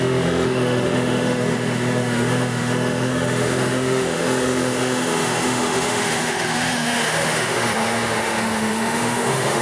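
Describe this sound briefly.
Turbocharged pulling-tractor engine (6000 lb limited light super class) at full throttle while dragging the weight-transfer sled. The engine note holds at a steady high pitch, with a thin high whine above it.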